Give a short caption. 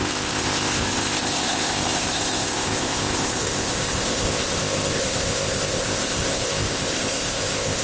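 Mini bike engine running while being ridden.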